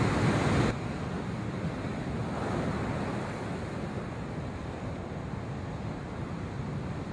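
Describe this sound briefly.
Ocean surf: waves breaking and the whitewater rushing and washing in a steady roar.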